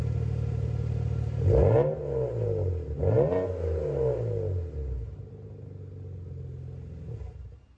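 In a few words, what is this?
car engine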